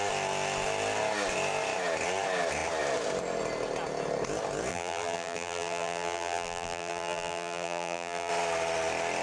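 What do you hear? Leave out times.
Two-stroke petrol chainsaw ripping lengthwise along a mahogany beam at full throttle.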